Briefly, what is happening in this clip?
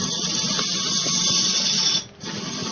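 Large wood lathe turning red wood, a turning tool cutting into the spinning wood with a steady hissing scrape.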